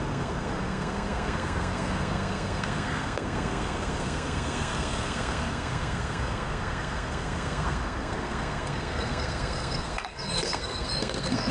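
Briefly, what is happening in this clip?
Steady street and traffic noise.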